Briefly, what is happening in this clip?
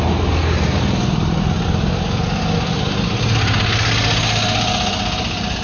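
Motor vehicle noise.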